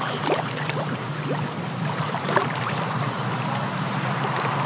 Lithuania - Near the lagoon
Recordist: Liviu Ispas
Description: On the lagoon walkway close to a restaurant on a sunny day. Water sounds, birds, bikes and people passing by. Recorded with ZOOM H2N Handy Recorder.